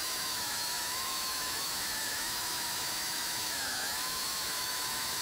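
FPV racing quadcopter's electric motors and propellers whining at speed, a high whine over heavy hiss that wavers with throttle and dips briefly about four seconds in. It is picked up loud and harsh by the drone's own onboard camera.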